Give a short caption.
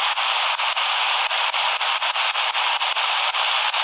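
XHDATA D-328 portable radio hissing with shortwave static through its speaker while being tuned across the 11.45 to 12.25 MHz band, with no station coming in. Frequent quick crackles run through the hiss.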